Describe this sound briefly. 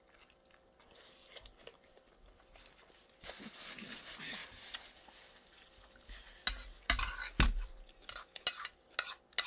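Eating at a table: spoons and cutlery clinking against ceramic bowls, with chewing and scattered clicks and knocks.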